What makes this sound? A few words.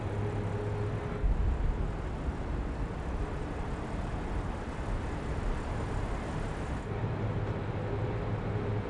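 car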